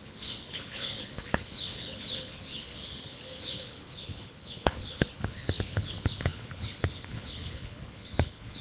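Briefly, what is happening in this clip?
Morning chorus of many small birds, a dense, continuous twittering and chirping.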